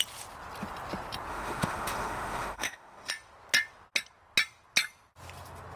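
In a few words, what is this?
bolts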